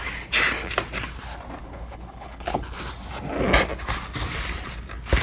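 Pages of a picture book being handled and turned: a few soft paper rustles and slides, the strongest about half a second in and about four seconds in.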